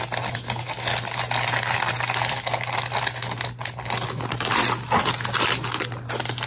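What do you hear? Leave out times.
Small zip-top plastic bag crinkling as it is handled and opened.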